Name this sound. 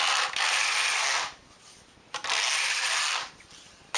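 knitting machine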